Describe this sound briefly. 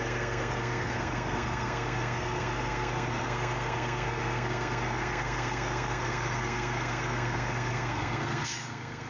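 Diesel engine of a tree-service grapple truck running steadily.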